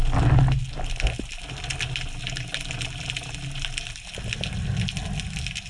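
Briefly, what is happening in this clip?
Underwater sound picked up by a submerged action camera.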